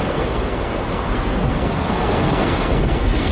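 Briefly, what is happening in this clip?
Steady rushing wind and ocean surf noise, heavy in the low end.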